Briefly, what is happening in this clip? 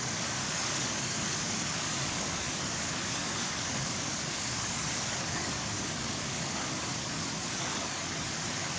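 Wind-driven heavy rain in a severe tropical cyclone: a loud, steady rush of pouring rain and strong wind.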